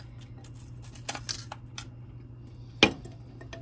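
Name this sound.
pouring liquid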